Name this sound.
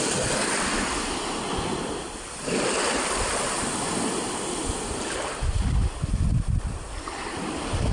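sea waves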